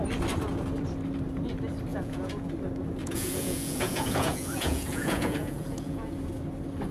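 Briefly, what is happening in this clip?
LAZ-695N bus's ZIL V8 petrol engine running as the bus pulls up at a stop and idles steadily.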